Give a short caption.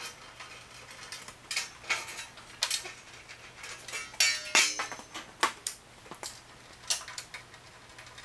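Metal hand tools clinking and clattering as they are picked through in a steel tool chest.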